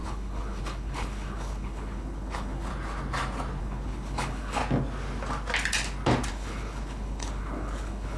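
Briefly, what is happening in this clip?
Knife cutting bell peppers by hand: irregular light clicks and knocks as the blade and the pepper pieces hit the wooden board and a plastic container, with a few louder knocks.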